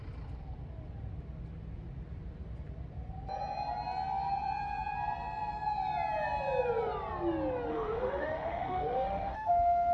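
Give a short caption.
Emergency vehicle sirens wailing, several at once, rising and falling in pitch.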